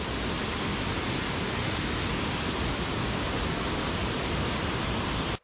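Loud, steady rush of a small waterfall and river swollen with muddy floodwater after heavy rain, tumbling in whitewater over rocks and ledges. It cuts off suddenly near the end.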